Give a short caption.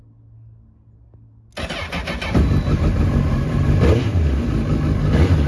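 Honda CBR1000RR Fireblade inline-four engine starting. After a quiet spell with a single click.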